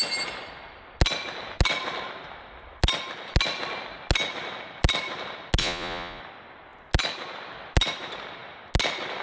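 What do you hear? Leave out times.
Single aimed shots from an HK SP5 9mm semi-automatic short-barreled rifle.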